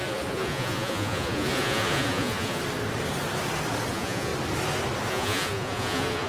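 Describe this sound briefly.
A pack of dirt modified race cars running hard around a dirt oval, engines at high revs swelling and fading as the cars pass.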